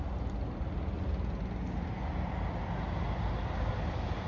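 Steady low outdoor rumble: wind buffeting the microphone over the distant noise of traffic around a ferry port.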